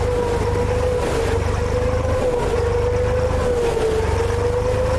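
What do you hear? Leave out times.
Small motorized sampan's engine running steadily underway.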